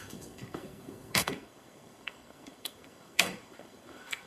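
A few short, sharp clicks and snaps of a boiled crawfish shell being cracked and peeled by hand, two of them louder, about one and a half seconds in and near three and a half seconds, in an otherwise quiet room.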